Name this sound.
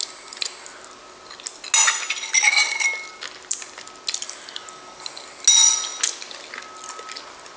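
spoon and bowl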